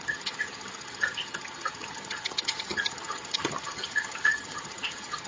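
A wet cat licking its paw: faint, irregular wet clicks and small smacks of the tongue, several a second.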